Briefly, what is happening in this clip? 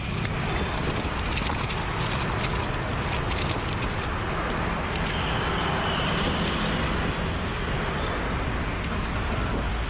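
Road traffic running past, with wind buffeting the microphone throughout.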